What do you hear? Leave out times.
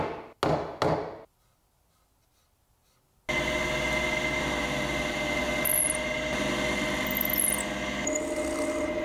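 Workshop tool work on steel rod and oak.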